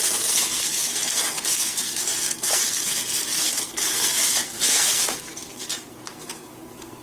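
Plastic bubble wrap crinkling and rustling as hands pull it off a small metal blower fan, stopping about five seconds in, followed by a few faint ticks.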